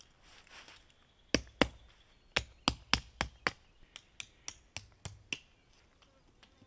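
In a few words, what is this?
tent stakes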